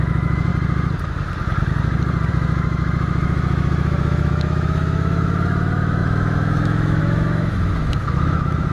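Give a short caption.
Motorcycle engine running under way, its pitch climbing as it accelerates.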